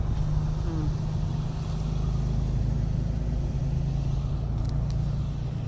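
A steady low mechanical hum, like an engine or machine running at a constant speed, over a faint background rumble.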